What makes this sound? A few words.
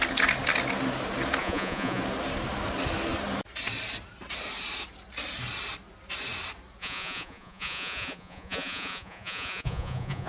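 spray can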